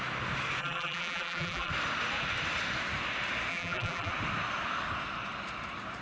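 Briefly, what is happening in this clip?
Rushing road and traffic noise.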